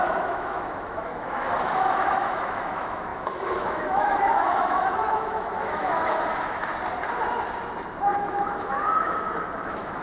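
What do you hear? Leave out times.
Indoor ice hockey rink during play: unintelligible voices of players and spectators echoing in the hall, with scattered knocks and scrapes from sticks, puck and skates.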